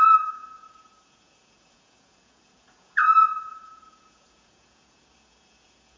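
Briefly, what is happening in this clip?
An owl calling.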